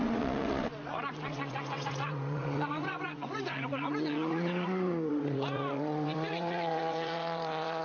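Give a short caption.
Supercharged AE86 four-cylinder engine working hard, its note held high and fairly steady.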